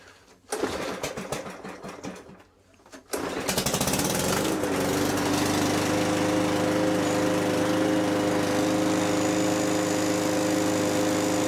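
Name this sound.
lawnmower engine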